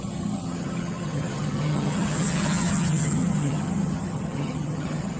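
A motor vehicle's engine running close by, growing louder to a peak about two and a half seconds in and then fading as it passes.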